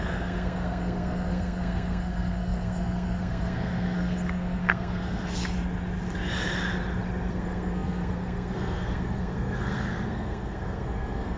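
Steady low hum of an idling vehicle engine, with faint outdoor background noise and a single short click about four and a half seconds in.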